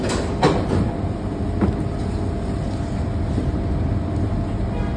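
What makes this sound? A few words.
stand mixer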